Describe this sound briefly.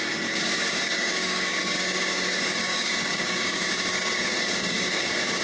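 Vibratory piling hammer on an excavator arm driving a steel sheet pile into the ground, a steady high-pitched mechanical whine under the machine's engine.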